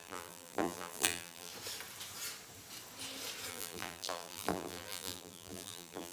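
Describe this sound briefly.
Close-up eating sounds as rice and dal are eaten by hand: irregular chewing and lip-smacking.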